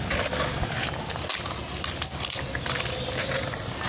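Crisp fried papads (appalam) snapping as they are broken by hand into pieces, with a sharp crack about one and a half seconds in and a smaller one a second later.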